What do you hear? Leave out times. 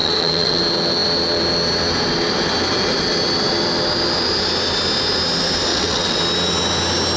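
Avro RJ100's Honeywell LF507 turbofans starting up.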